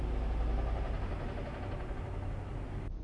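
Steady low rumble of outdoor urban background noise, strongest in the bass, which turns duller after an edit near the end.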